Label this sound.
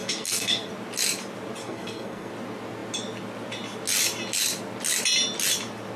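ratchet wrench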